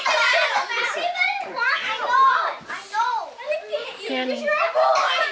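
Several young children shouting and squealing over one another as they play, a constant overlapping clamour of high voices with no clear words.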